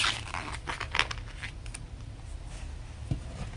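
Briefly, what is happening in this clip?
A graphic novel's paper pages being turned.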